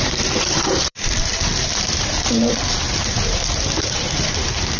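Mashed potato bhorta sizzling in oil in a frying pan, a steady fine crackle. About a second in there is a brief dropout, then a short louder burst.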